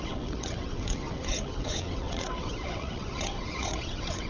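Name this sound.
fishing reel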